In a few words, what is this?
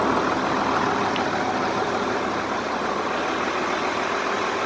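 diesel generator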